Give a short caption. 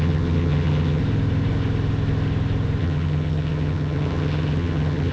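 Harley-Davidson Milwaukee-Eight 114 V-twin running through a Vance & Hines Power Duals header and Cobra Neighbor Hater slip-on mufflers, pulling the bike along at a fairly steady cruise. The exhaust note shifts a little in pitch.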